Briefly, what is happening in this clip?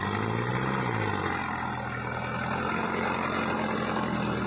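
A tractor's diesel engine revving under heavy load while the tractor is stuck in mud and tries to pull free.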